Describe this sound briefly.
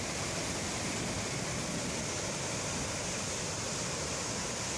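River water pouring over a low weir into churning whitewater: a loud, steady rushing roar.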